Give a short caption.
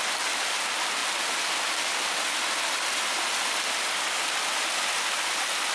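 Shallow mountain stream rushing and splashing over rocks.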